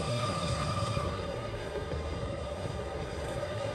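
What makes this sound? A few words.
locomotive whistle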